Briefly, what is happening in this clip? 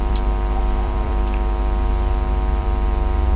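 Steady electrical mains hum with a few faint ticks.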